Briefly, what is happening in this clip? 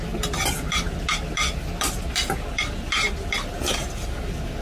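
Metal spoon and chopsticks clinking and scraping against stainless steel bowls while eating.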